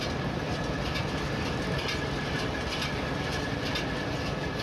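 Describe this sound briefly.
Lely Welger RPC 445 Tornado baler-wrapper running off the tractor's PTO: a steady mechanical clatter with rapid ticking and a constant high whine, and the tractor engine running underneath.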